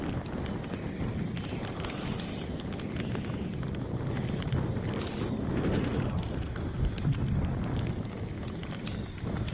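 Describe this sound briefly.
Wind buffeting the microphone: a steady low rumble with a few short knocks.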